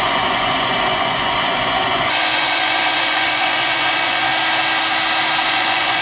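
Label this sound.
heat gun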